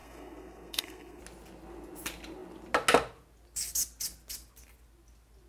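Bicycle inner tube being lightly inflated through a pump head on its valve: faint handling clicks and knocks, ending with the pump head coming off the valve and a few short hisses of air about two-thirds of the way in.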